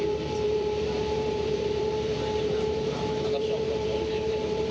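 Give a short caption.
Inside a 1994 Mercedes O405N city bus cruising at steady speed: the OM447h diesel engine and driveline running, with a steady high whine from the drivetrain over a constant rumble of road and body noise.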